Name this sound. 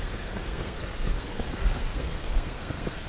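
cricket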